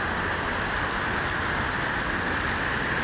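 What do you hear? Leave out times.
Steady city traffic noise heard from a moving tour bus: the running of the surrounding cars, taxis and buses on a busy boulevard.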